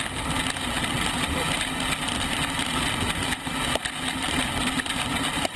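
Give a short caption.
Steady wind noise buffeting the microphone of a camera on a racing bicycle moving at about 20 to 25 mph, with a low steady hum underneath.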